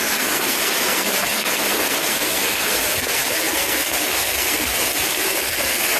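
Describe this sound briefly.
Shallow stream rippling and babbling over stones.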